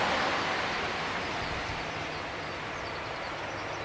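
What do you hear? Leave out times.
Airbus A340-300's four CFM56 jet engines running at idle.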